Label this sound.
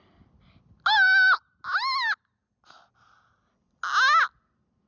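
child voice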